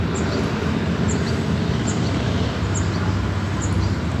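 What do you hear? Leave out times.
Outdoor ambience.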